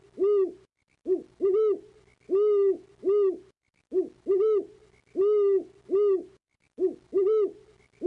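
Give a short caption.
Owl hooting.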